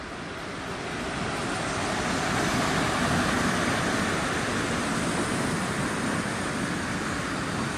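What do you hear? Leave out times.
Passenger train pulled by an EP07 electric locomotive passing close by.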